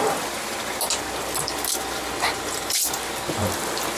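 Short wet squelches and splashes from handling a large live octopus into a mesh net bag, the loudest about three seconds in, over a steady background hiss.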